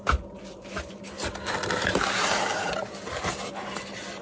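Cardboard mailer box being opened by hand: the flaps scrape and rustle, with a couple of sharp clicks as they come free.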